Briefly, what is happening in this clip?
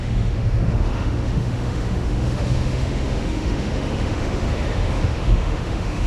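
A car driving, heard from inside the cabin: a steady low rumble of engine and tyres on the road.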